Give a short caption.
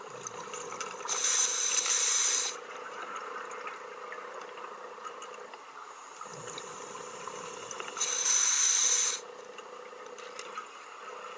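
Scuba diver breathing through an open-circuit regulator underwater.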